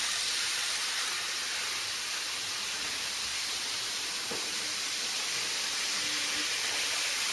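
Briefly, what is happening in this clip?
N-gauge model Shinkansen trains running on the layout track: a steady rushing whir of wheels on rail and small motors.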